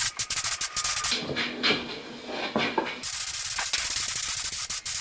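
Compressed-air gravity-feed spray gun hissing as it sprays paint, the hiss cut by many short breaks as the trigger is released and pulled again. The hiss stops for about two seconds near the middle, then resumes.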